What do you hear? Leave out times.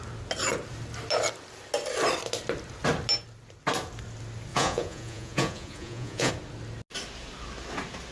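Metal spoon stirring cooked fusilli in a metal pan, clinking and scraping against the pan in irregular sharp knocks, with a low steady hum underneath.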